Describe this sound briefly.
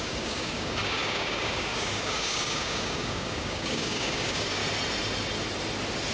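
Automated gantry sorting machine for laser-cut steel plates running.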